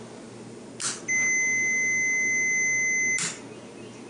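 An antique Singer industrial sewing machine lamp switch clicks on about a second in, and a multimeter's continuity beeper then sounds one steady high tone for about two seconds until a second click of the switch cuts it off. The beep shows that the switch contacts close the circuit, so the switch is good.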